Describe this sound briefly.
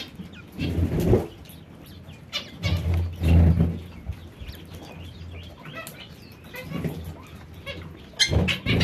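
Birds in an aviary.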